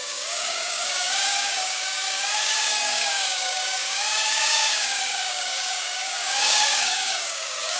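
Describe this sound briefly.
EMAX BabyHawk micro quadcopter's brushless motors and propellers buzzing in flight, the pitch wavering up and down as the throttle changes.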